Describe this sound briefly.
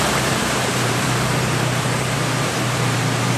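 Engines of large flybridge sportfishing boats running fast through the inlet.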